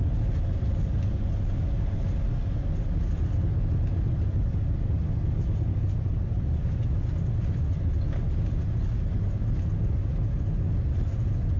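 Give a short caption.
A car driving along a rough road: a steady, loud, low rumble of tyres and engine.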